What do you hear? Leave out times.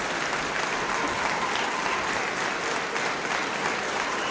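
A large concert-hall audience applauding, the clapping steady and slowly easing off.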